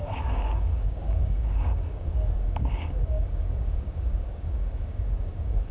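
Wind buffeting a camera microphone, a steady low rumble, with faint rustling and a single light click a little before halfway.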